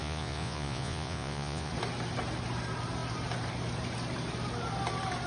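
Water running and trickling down the clear plastic chutes of a water-play wall, over a steady low hum.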